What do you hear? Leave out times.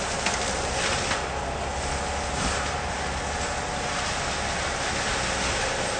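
Tracked skid steer with a forestry mulcher head running steadily at high revs, with a steady whine.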